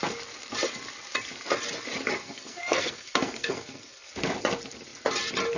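Sliced onions and whole green chillies sizzling in hot oil in a metal pot, being fried toward golden brown. A metal spoon stirs them, scraping against the pot about every half second.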